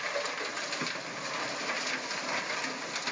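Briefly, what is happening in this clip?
Muddy water and gravel pouring down the stepped steel chute of an alluvial gold washing plant: stones rattle and clatter against the metal over a steady rush of water.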